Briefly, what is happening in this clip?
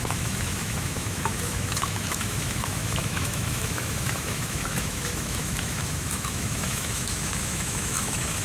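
Steady rain falling on forest foliage, with scattered drips and small clicks through it.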